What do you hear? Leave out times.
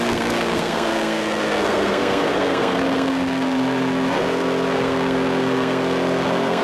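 Triumph Tiger 1200's three-cylinder engine pulling hard at speed, its pitch climbing and falling back several times as the bike accelerates and shifts, over a steady rush of wind and road noise.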